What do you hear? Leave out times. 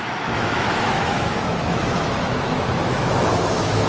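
Road traffic passing: a steady rush of vehicle engines and tyres on a street, with minibuses and cars going by.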